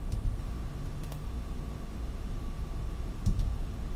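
A few faint, scattered clicks of a computer mouse and keyboard as schematic labels are dragged and placed, over a faint steady whine.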